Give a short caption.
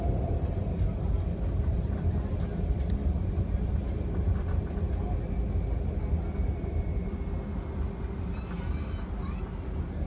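Cabin noise of an Airbus A319 landing and rolling out along the runway with its spoilers up.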